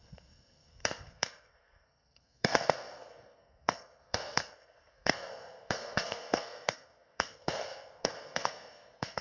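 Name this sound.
firecracker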